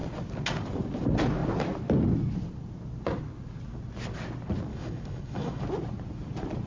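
Irregular thuds and knocks of bodies falling and feet stepping on a training mat during aikido throws, the heaviest thud a little over one and a half seconds in.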